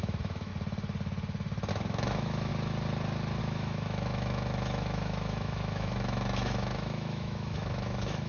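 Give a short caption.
MachPro MP15 mini excavator's engine running steadily while the boom and arm are worked hydraulically, with a few brief clunks along the way.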